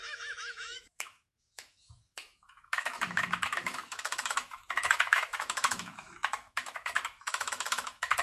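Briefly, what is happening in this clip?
Typing on an Epomaker Skyloong SK61 60% mechanical keyboard: a few separate key clicks.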